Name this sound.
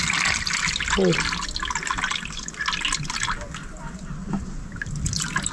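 liquid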